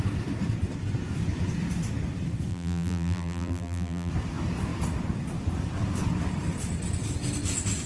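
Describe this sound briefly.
A Sydney Trains Waratah double-deck electric train passes the platform close by: a steady rumble from its wheels and running gear, with clicks as the wheels cross rail joints.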